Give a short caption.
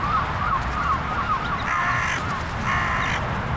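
Carrion crows cawing: a series of about six harsh caws.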